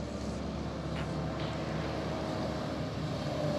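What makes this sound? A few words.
truck engine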